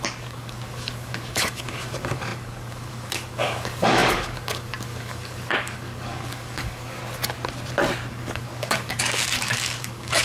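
Paper envelopes and sticker sheets handled by hand on a wooden table: scattered light taps and clicks with short bursts of paper rustling, a longer rustle about four seconds in and again near the end.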